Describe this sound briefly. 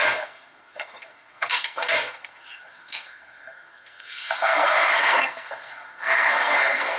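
A restored pressed-steel Tonka toy dump truck being handled on a tabletop: a few sharp metallic clicks and knocks.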